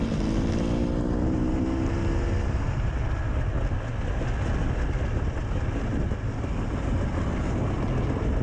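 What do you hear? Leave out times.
Enduro dirt bike engine running under load on a rough gravel track, its revs rising and falling several times.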